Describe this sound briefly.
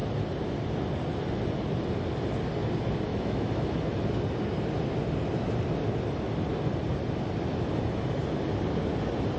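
Steady cabin roar inside an Embraer E-170 climbing after takeoff: its two GE CF34-8E5 turbofan engines and the rush of air past the fuselage, even and unbroken, heard from a window seat by the wing.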